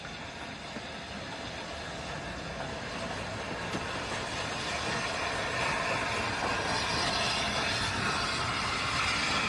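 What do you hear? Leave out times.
Train of A1 Pacific steam locomotive No. 60163 Tornado and Class 31 diesel No. 31601 approaching and passing close by.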